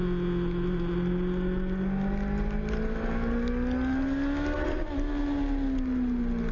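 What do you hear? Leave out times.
2006 Suzuki GSX-R 600's inline four-cylinder engine heard onboard under wind and water-spray noise.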